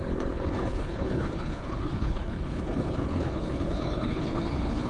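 HJ250 dirt bike's engine running under way, its pitch climbing from about halfway through as the bike accelerates.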